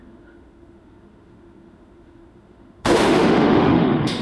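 A single AR-15 rifle shot about three seconds in, very loud and ringing on in the reverberation of an indoor range before it fades, followed by a couple of sharp clicks near the end.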